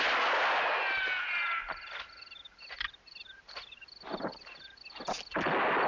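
Sound-art collage of gunshots and ricochets: a loud shot with a falling ricochet whine opens it, and another comes about two thirds of the way in. Sparse sharp cracks and short, repeated high chirps fill the quieter stretch between them.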